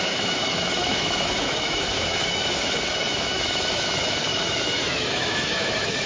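Steady high whine of a LEGO Technic tracked vehicle's 48 LEGO electric motors and plastic gearing driving its tracks; the whine drops in pitch about five seconds in.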